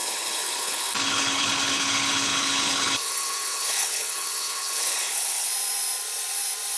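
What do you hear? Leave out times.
Continuous abrasive rubbing and scraping from sanding work on the old toy sewing machine's parts, over a faint wavering whine.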